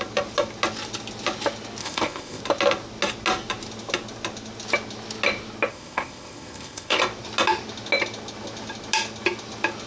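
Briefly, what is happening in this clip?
A utensil clinking and scraping against a glass mixing bowl as shredded chicken is scraped out into a soup pot, in irregular clusters of sharp clicks. A steady low hum runs underneath.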